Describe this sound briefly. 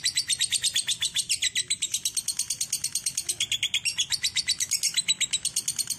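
Lovebird ngekek.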